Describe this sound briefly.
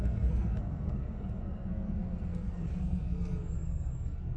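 Land Rover Discovery 2 running at low speed, heard from inside the cabin as a steady low rumble.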